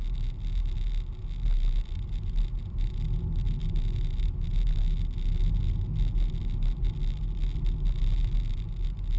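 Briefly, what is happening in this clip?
Car driving steadily, heard from inside the cabin: a continuous low rumble of engine and road noise.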